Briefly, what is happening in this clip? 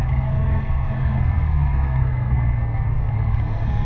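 SYM Citycom 300i scooter's single-cylinder engine running at road speed, its note stepping up and down with the throttle, under steady wind rumble on the bike-mounted microphone.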